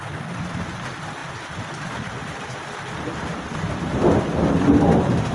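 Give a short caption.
Steady rain falling.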